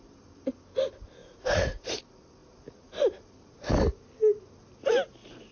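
A person's voice making short breathy gasps and brief squeaky sounds, without words, roughly one every second.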